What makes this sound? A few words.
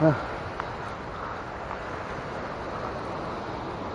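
ambient noise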